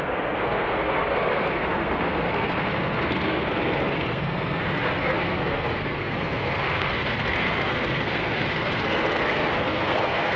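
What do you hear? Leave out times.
Boeing 747-400F's four jet engines running loud during the landing rollout.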